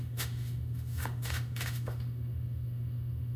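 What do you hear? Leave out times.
A deck of oracle cards being shuffled by hand.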